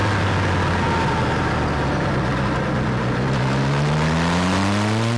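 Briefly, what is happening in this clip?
Suzuki GSX-R motorcycle's inline-four engine running on the road under heavy wind rush on the microphone.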